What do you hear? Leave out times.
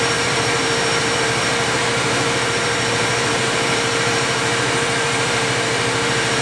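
Metal lathe running steadily while its turning tool faces a cast iron flywheel: an even machine hum with a steady whine.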